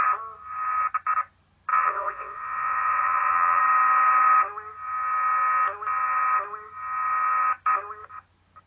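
Shortwave transmission of the German numbers station G06 received through a WebSDR: a narrow, distorted radio signal with steady whistling tones, chopped into short segments by two brief dropouts, about one and a half seconds in and near the end.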